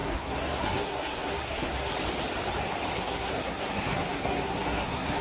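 Fast, swollen river rushing beneath a footbridge, a steady even noise of churning water.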